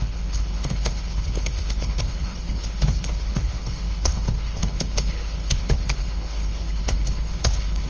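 Typing on a computer keyboard: irregular key clicks, a few a second, over a steady low hum and high hiss.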